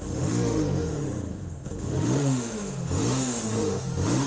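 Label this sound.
motorcycle engine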